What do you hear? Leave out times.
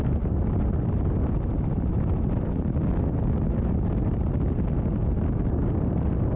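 Steady wind rush buffeting a GoPro Hero 10's microphone on a moving motorcycle, with the motorcycle's running and road noise mixed in.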